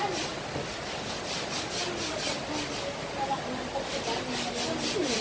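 Stiff brush scrubbing wet cement, scouring off moss, in spells of back-and-forth strokes about four a second with short pauses between.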